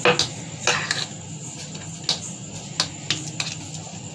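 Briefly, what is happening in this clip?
Metal spoon clinking and scraping against a glass bowl while mashing ice cream: irregular sharp clicks.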